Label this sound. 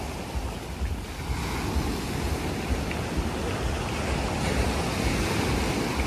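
sea waves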